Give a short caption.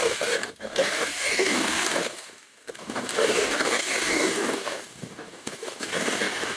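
Ice being broken and worked with a hand tool at an ice-fishing hole.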